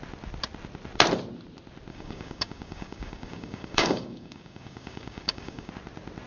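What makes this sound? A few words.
rifle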